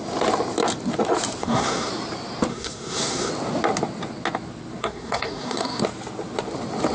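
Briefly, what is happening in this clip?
Scattered clicks, taps and light scrapes of a small precision screwdriver working the tiny screws under the aerial of a Roberts R9974 radio's plastic case, with the odd knock of the case and tools on the bench.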